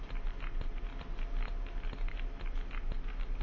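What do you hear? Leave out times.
Hydrophone recording of sperm whale clicks played back.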